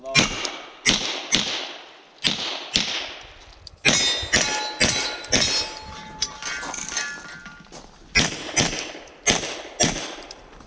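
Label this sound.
pistol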